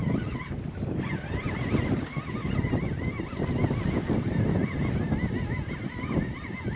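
Wind buffeting the microphone and choppy water against a small boat's hull. From about a second in, a thin whine wavers up and down about three times a second.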